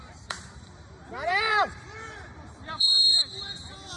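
A short, loud blast of a referee's pea whistle about three seconds in, the loudest sound, after a single sharp crack about half a second in and a loud shout near the middle.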